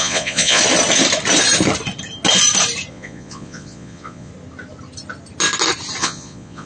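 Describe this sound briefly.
Miniature stainless steel toy utensils being handled and set down on a wooden table.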